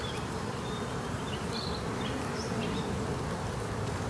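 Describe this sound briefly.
Honey bees buzzing from an open hive, a steady hum.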